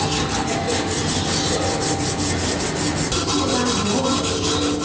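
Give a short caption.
Hand file scraping back and forth inside the open jaw of a chrome-vanadium combination wrench clamped in a vise, in quick, even strokes.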